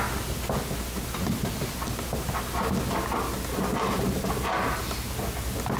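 Utility knife blade cutting and scraping the inner insulation off the end of a thick 95 mm² copper cable: a string of faint, irregular scrapes and clicks, the loudest about four and a half seconds in.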